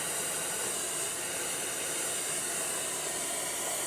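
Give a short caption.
Sandblaster nozzle blasting grit against a stencil on the marble memorial wall, cutting the engraved names: a loud, steady high hiss.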